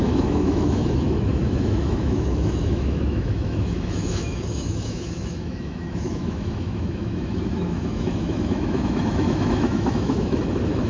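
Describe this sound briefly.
Double-stack intermodal freight train's well cars rolling past close by: a steady rumble and rattle of steel wheels on the rails.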